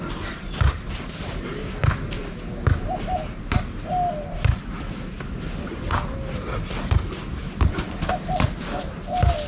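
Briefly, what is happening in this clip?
Volleyball being struck back and forth by hand and forearm in a long rally on a sand court.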